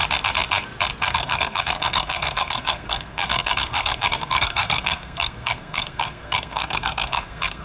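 Scroll wheel of a Zowie U2 gaming mouse being rolled through its notched steps: runs of quick, clear clicks, several a second, with brief gaps between the runs.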